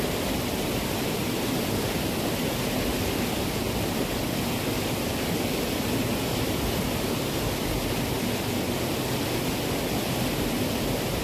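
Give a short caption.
Fast-flowing floodwater rushing steadily through a narrow irrigation ditch, a constant even rush with no breaks.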